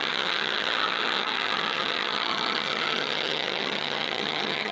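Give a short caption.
British Seagull 40 Plus single-cylinder two-stroke outboard running steadily, its propeller churning water in a test bin.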